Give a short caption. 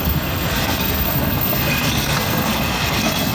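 Double-stack intermodal freight train's container well cars rolling past at a grade crossing: a steady rumble with the clickety-clack of wheels over the rail joints.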